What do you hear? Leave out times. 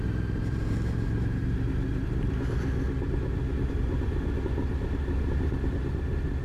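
Kawasaki Z900 inline-four with an Akrapovic exhaust running at low road speed.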